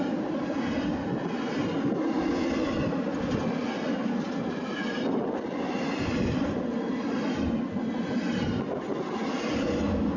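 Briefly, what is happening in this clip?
Double-stack container well cars of a Canadian Pacific intermodal freight train rolling past close by: a steady rumble of steel wheels on rail, repeated clacks as wheelsets pass over rail joints, and a wavering squeal from the wheels.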